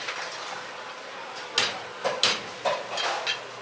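Heavy cleaver chopping pork on a thick wooden chopping block: about half a dozen sharp chops in the second half, the first two about two seconds in the loudest, then lighter knocks.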